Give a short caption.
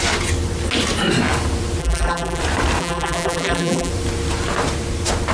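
Classroom room tone with a steady electrical hum, broken by short stretches of faint, indistinct voice.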